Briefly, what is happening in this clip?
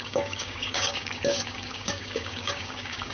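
Marinated chicken sizzling as it goes into hot fried masala in a kadai.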